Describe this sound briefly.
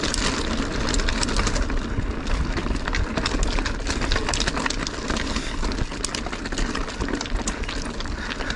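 Mountain bike riding over a rocky trail: tyres crunching on stones with frequent rattles and clicks from the bike over the bumps, under steady wind rumble on the microphone.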